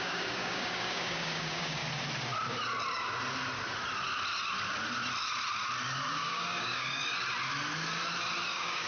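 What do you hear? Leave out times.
Porsche 997 Carrera race cars' flat-six engines revving up and falling back again and again while their tyres screech through long drifts.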